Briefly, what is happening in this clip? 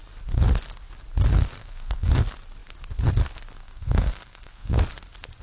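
ASMR head-patting sound.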